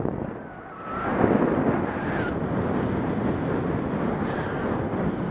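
Wind rushing over the microphone of a camera carried in flight under a paraglider; it eases about half a second in, then swells back and runs on steadily.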